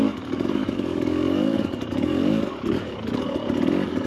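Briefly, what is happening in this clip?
2024 Husqvarna TE300 Pro's two-stroke TBI engine being ridden, its note rising and falling with repeated short bursts of throttle.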